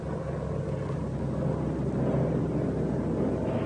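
A steady, even rumbling noise with a low hum beneath it, without sudden bangs or changes.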